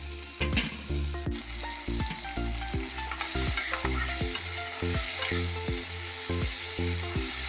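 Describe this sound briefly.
Diced potatoes and chickpeas sizzling in hot mustard oil in a kadai, stirred and scraped with a spatula against the pan. A low, regularly pulsing hum runs underneath.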